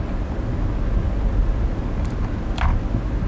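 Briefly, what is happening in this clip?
Plastic clicks and handling sounds as fingertips pry at the side panel of a Xiaomi Mi Drone 4K remote controller, a panel held on with double-sided tape.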